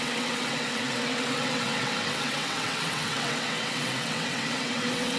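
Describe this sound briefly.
Robot vacuum cleaner running: a steady suction-fan rush with a low hum and a faint whine.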